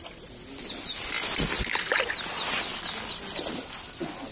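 Close handling noise: a short cluster of rustles and clicks about one and a half seconds in, as hands work bait onto a hook and move through waterside weeds, over a steady high thin whine and faint distant outdoor sounds.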